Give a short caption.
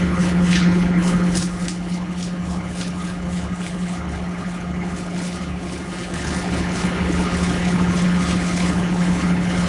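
Insect glue trap rewinding machine running.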